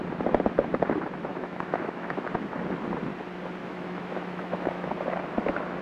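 Hoofbeats of horses galloping on a dirt trail, heard as many irregular knocks. Over them is the crackle, hiss and steady low hum of a worn 1930s optical film soundtrack.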